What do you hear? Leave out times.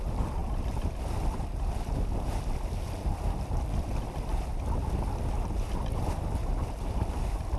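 Wind buffeting the microphone over water rushing along the hull of a sailboat heeled under sail: a steady, rough noise.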